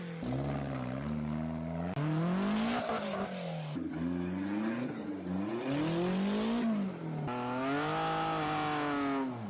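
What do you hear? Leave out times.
A modified off-road 4x4's engine revving hard, its pitch rising and falling over and over as the driver works the throttle to claw up a steep mud slope.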